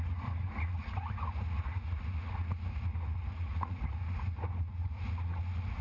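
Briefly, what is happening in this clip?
Wind buffeting a GoPro microphone in a low, steady rumble, over water rushing and splashing along the hull of a Solo sailing dinghy under way, with small knocks here and there.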